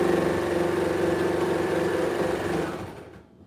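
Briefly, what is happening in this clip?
Baby Lock Imagine serger (overlock machine) stitching knit T-shirt fabric in a series of stop-start runs.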